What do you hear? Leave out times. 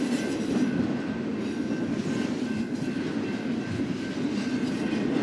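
BNSF double-stack intermodal freight train rolling past, a steady loud rumble of wheels on the rails with a faint thin high tone above it.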